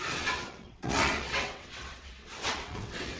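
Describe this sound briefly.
A plastering trowel scraping across wet cement plaster on a wall in a series of sliding strokes, some long and some short.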